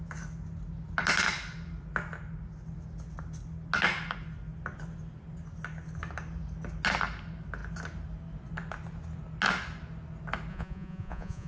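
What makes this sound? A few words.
wooden balls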